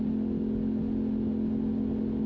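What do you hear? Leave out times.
CFMoto CForce 1000 ATV's V-twin engine running through an Akrapovic exhaust, held at steady revs.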